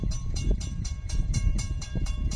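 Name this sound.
crossing bell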